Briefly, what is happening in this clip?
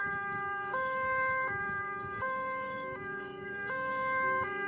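Several fire trucks' two-tone sirens sounding together out of step, growing louder as the convoy approaches, with diesel truck engines rumbling underneath.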